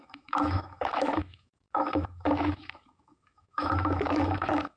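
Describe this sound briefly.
Hands squeezing and kneading a thick slurry of wet red dirt.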